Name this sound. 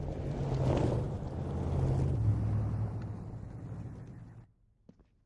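SUV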